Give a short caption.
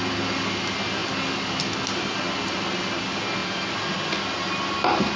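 Steel toenail nippers clipping a thick, curled toenail.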